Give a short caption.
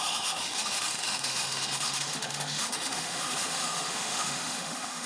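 A car being driven on a bare wheel rim: steady metallic grinding and scraping of the rim on the road surface, mixed with engine noise.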